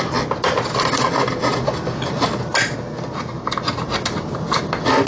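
Allen wrench turning small screws through a 3D-printed plastic bracket into a 3D printer's back panel: irregular small clicks and scrapes of metal on plastic, with a sharp click about two and a half seconds in.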